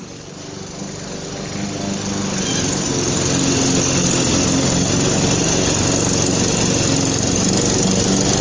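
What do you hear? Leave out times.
A geothermal drilling rig's engine runs steadily, with a hiss on top.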